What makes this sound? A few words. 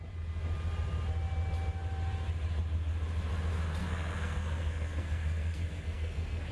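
train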